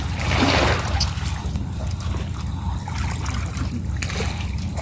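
River water splashing and trickling, with one louder splash about half a second in, over a steady low hum.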